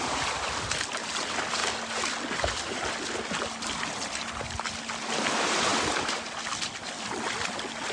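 Small Gulf waves lapping and washing onto a sandy shore, with wind on the microphone; one wave washes in louder about five and a half seconds in. A faint steady hum runs through the first half and stops about halfway.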